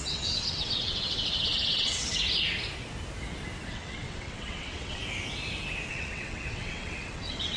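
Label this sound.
bird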